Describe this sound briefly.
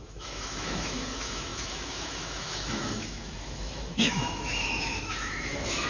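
iGroom Freeze It aerosol hairspray hissing out of the can onto a poodle's coat in long sprays.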